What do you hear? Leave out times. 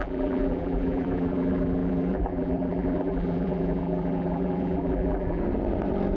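Dodge Charger Hellcat's supercharged 6.2-litre Hemi V8 through a Corsa Xtreme exhaust, heard right at the tailpipe.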